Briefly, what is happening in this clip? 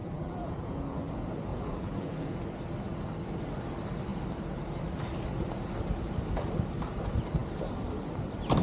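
Outdoor ambience: wind buffeting the phone's microphone over a low steady rumble.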